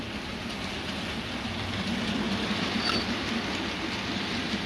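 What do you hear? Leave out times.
Bachmann OO gauge model GWR Hall class locomotive and goods wagons running along the track: a steady rumble of wheels on rail that grows louder as the train passes.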